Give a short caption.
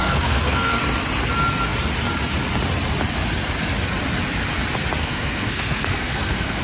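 Steady rain with traffic going by on wet city streets: an even hiss of rain and tyres.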